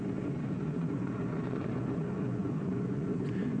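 Steady low rumble of an Ariane 5 rocket climbing after liftoff, heard from a distance in launch footage played through a hall's loudspeakers.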